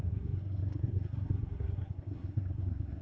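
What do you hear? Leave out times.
Motorcycle engine running while riding along a road, recorded from the bike itself, with road noise; the engine note steps up and down a few times.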